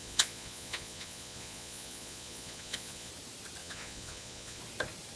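Great spotted woodpecker's beak tapping a birch log: about half a dozen faint, scattered taps, the sharpest about half a second in.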